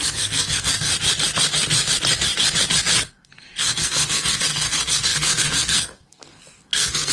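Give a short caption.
Hand sanding on the rusty metal parts of a vintage hand-crank ice cream maker: quick, scratchy back-and-forth rubbing strokes in several runs, broken off abruptly by short gaps.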